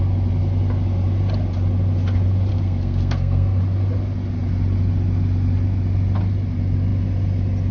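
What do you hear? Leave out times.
Diesel engines of a JCB backhoe loader and a tractor running steadily, a deep drone that wavers slightly as the backhoe works, with a few sharp knocks along the way.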